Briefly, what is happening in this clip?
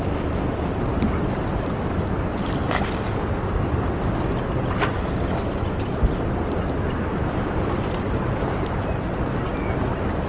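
Steady wash of water and wind noise aboard a yacht, with a low motor hum underneath and a few light knocks.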